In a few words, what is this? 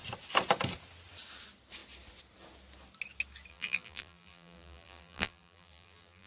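socket wrench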